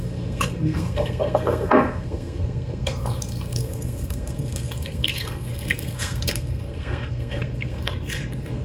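Beaten egg mixture trickling and dripping through a fine-mesh sieve into a plastic measuring jug, faint. A single knock sounds about one and a half seconds in.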